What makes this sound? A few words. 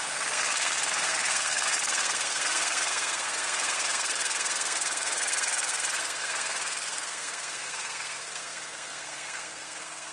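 tractor engine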